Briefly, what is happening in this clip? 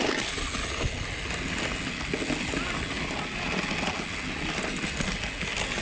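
Mountain bike rolling over rough, grassy ground: tyres rumbling, with the bike rattling and knocking over bumps.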